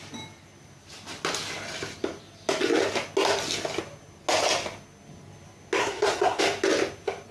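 A metal spoon scraping and knocking against bowls as soft whipped cream is scooped out and shared between them. It comes in several short bursts a second or so apart.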